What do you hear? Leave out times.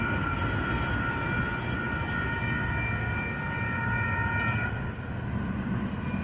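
Union Pacific freight train rumbling past and away.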